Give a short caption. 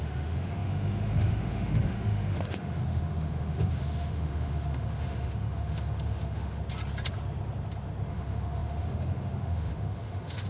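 Car cabin noise while driving slowly: a steady low rumble of engine and tyres, with a few faint clicks.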